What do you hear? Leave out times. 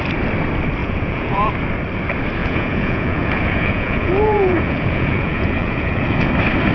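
Seawater sloshing and lapping around an action camera held at the surface, with wind on the microphone.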